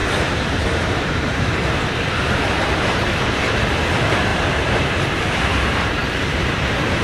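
Norfolk Southern freight train cars rolling past, a steady rumble of wheels on the rails with no distinct clicks or horn.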